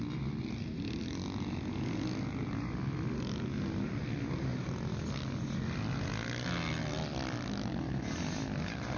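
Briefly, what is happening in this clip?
Motocross motorcycle engines revving hard and easing off as the bikes ride a dirt track, the pitch rising and falling over and over.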